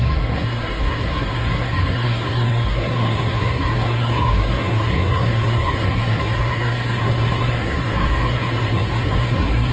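Handheld electric heat gun running steadily, blowing hot air over window tint film on a car windscreen to shrink it: a steady rush of air with a faint high whine.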